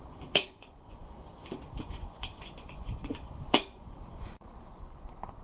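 The steel lid of a PRO-Q Excel 20 bullet smoker being handled and fitted: two sharp metallic clanks about three seconds apart, with lighter clicks and taps in between.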